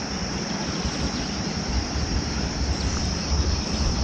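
Steady, faint high-pitched chorus of insects in grass, over a low rumble.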